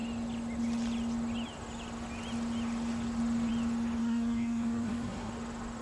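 Birds chirping in the woods, a string of short rising-and-falling calls in the first few seconds, over a steady low drone.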